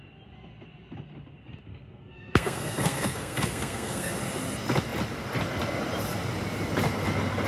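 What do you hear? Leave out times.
Bilevel commuter coaches rolling past close by, their wheels clicking over the rail joints.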